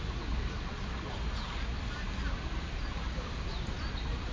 in the Park, A group of old people are playing chess, birds sound, traffic sound